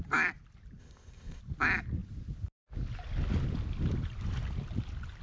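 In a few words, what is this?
shotgun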